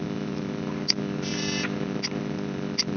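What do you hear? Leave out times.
Computer mouse buttons clicking, about seven faint, sharp clicks at irregular intervals over a steady low hum.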